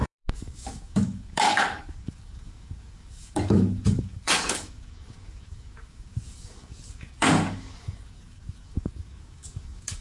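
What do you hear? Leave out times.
Plastic toiletry bottles knocked over on a bathroom shelf by a cat's paw: a string of separate knocks and thuds.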